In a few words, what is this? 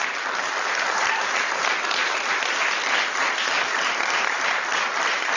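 applause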